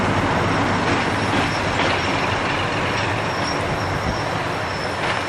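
Class 37 diesel locomotive running steadily as it approaches at low speed, with a few faint clicks over the engine sound.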